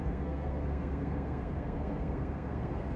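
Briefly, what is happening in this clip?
Steady cabin noise inside an Airbus A320 in flight: a low, even drone from the engines and the air rushing past the fuselage.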